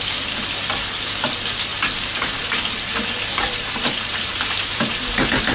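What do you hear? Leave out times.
Sliced pork and onion frying in olive oil in a frying pan: a steady sizzling hiss with scattered pops and crackles.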